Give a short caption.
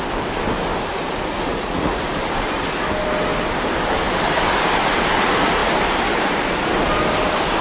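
Ocean surf breaking and washing up the beach, a continuous rush that swells and eases as the waves come in. Wind buffets the microphone underneath.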